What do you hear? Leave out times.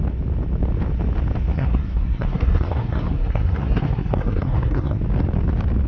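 Wind buffeting the microphone of a rider-mounted camera on a moving Triumph Tiger 1200 motorcycle, with the bike's three-cylinder engine running steadily as a low rumble beneath it.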